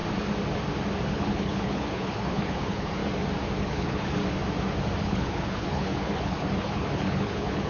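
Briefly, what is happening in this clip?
Steady whir of an electric fan running, with a low hum underneath.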